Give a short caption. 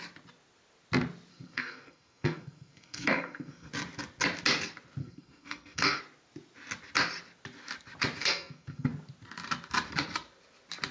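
Kitchen knife cutting raw pumpkin and knocking against a wooden cutting board as the rind is pared off.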